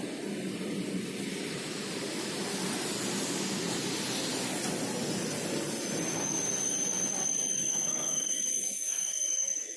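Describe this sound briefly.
ED4M electric multiple unit pulling in along the platform, its wheels running on the rails.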